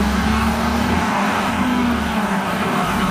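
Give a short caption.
Caterpillar motor grader's diesel engine working steadily while blading dirt.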